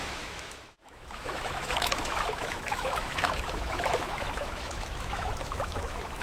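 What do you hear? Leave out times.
Small lake waves lapping and splashing against shoreline rocks: a steady wash dotted with irregular little splashes.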